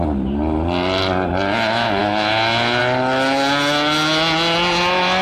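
Rally car engine accelerating hard, the revs wavering briefly in the first two seconds and then rising steadily in one long pull.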